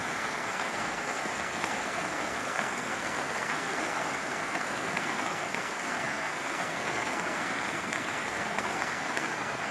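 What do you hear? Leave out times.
Muddy floodwater rushing down a street as a fast torrent: a steady, unbroken rush of moving water.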